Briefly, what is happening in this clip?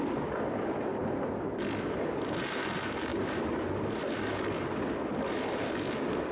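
Fireworks salute fired from salute launcher vehicles.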